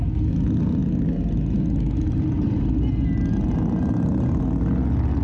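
A motor vehicle's engine running on the road, with a loud, steady low rumble.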